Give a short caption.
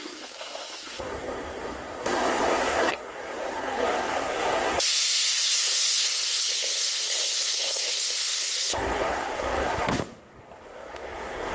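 Propane torch flame hissing steadily against a heated aerosol can of engine degreaser, the hiss starting and stopping abruptly several times. Four sharp pops as the overheated can ruptures and sprays out its contents.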